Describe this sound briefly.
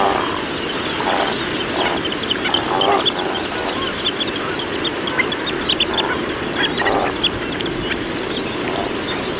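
A flock of shorebirds calling: many short, scattered calls, some rising or falling, over a steady background hiss.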